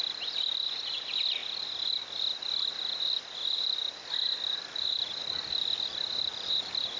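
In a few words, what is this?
cricket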